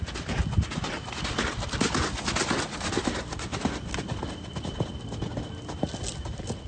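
Hoofbeats of a ridden horse on sand arena footing: a run of irregular knocks.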